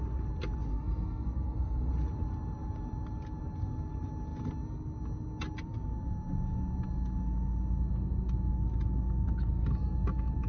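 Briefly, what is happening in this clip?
Road and engine rumble heard inside a moving car, steady throughout.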